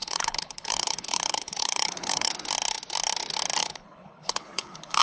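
Fly reel's click-and-pawl ratchet clicking as line is wound in, in pulses about three a second, stopping about three and a half seconds in. A short loud rush of noise comes near the end.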